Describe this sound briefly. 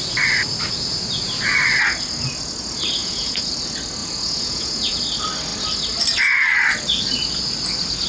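Steady high-pitched trilling of crickets, with a few short bird calls scattered through.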